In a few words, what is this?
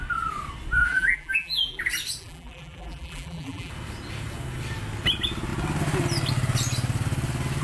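songbird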